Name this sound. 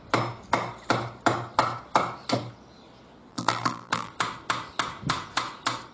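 hammer and drill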